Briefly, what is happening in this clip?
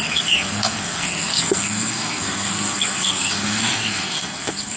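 Chickens clucking and small birds chirping over a steady high insect buzz, with a few sharp clicks.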